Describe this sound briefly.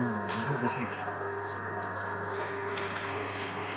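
Insects droning around a pond: a steady, high-pitched chirring that holds one pitch, with faint voices in the background.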